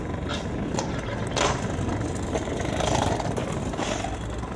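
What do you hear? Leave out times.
Stunt scooter wheels rolling on concrete, with several sharp clacks of the wheels and deck landing or striking the ground.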